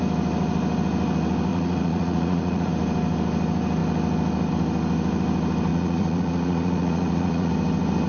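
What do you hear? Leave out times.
Truck engine running steadily under way, a constant low drone with no change in pace.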